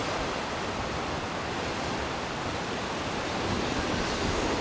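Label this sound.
ocean waves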